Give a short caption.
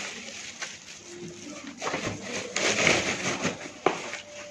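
Irregular rustling and light knocks of packaging being handled: a bubble-wrapped parcel and a cardboard phone box moved about on a table.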